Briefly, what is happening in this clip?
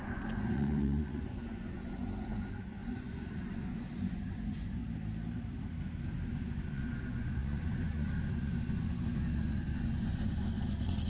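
Sports car engines running in a low, steady rumble as the cars roll slowly past.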